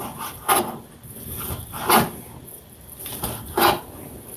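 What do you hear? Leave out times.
Kitchen knife chopping shredded cooked chicken on a plastic cutting board: irregular sharp knocks of the blade against the board, about eight of them, with softer scraping and rubbing between.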